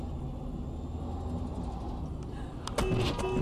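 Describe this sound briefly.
Steady road and engine rumble inside a car.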